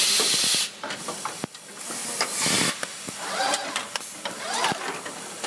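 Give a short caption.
Automatic packaging machine running through its cycle: motors whirring up in pitch and parts clacking.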